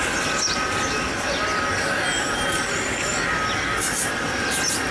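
Steady, distant rumble of a Boeing 787-8's jet engines on its takeoff roll, with faint high chirps.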